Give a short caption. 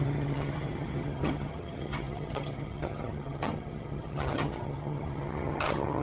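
Small steel moulds clinking and knocking against a large aluminium tray as soan papdi floss is pressed into them by hand, a dozen or so scattered sharp knocks over a steady low hum.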